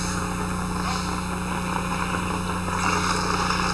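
Steady background hum and hiss from an old recording, with no distinct sound standing out.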